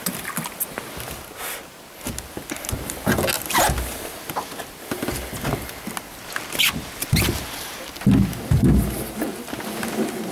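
Fishing line hauled in by hand over the side of a boat: irregular rustling and scraping, broken by a few sharp knocks against the hull, the loudest about two-thirds of the way through.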